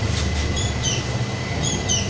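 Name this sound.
bird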